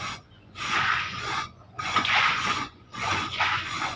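Rhythmic scraping strokes, about one a second, of a hand tool spreading thin wet cement slurry across a concrete floor base.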